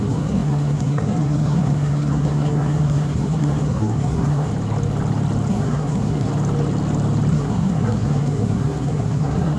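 A small boat motor running steadily with an even low hum, under a light wash of noise.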